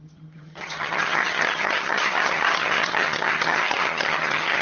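Audience applauding, the clapping starting about a second in and carrying on steadily.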